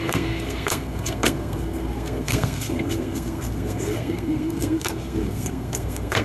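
A stack of 2024 Bowman baseball cards being flipped through one card at a time by hand, each card giving a sharp snap as it is pulled off and tucked to the back, about six or seven times at uneven intervals.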